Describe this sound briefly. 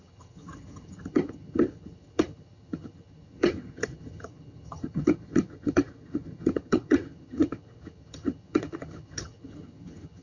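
Close-mouthed chewing of a piece of edible chalk.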